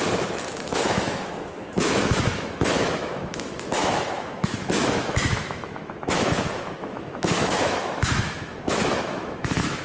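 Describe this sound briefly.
A dense barrage of aerial fireworks.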